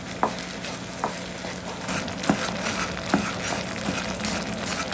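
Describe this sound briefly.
Wooden spoon stirring thick cheese sauce in a small metal saucepan, with irregular scrapes and taps against the pan over a steady sizzle.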